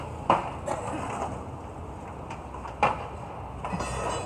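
Demolition debris (scrap wood and corrugated roofing sheets) being thrown down onto a pile: two sharp clattering impacts, about half a second in and again about three seconds in, then a short rattle near the end, over a steady street rumble.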